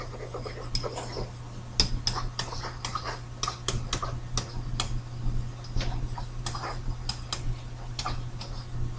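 Stylus tapping and scratching on a tablet as words and numbers are handwritten: quiet, irregular clicks several times a second, over a steady low hum.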